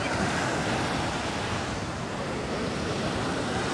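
Pacific Ocean surf breaking and washing up the shore, a steady rush of waves, with wind buffeting the microphone.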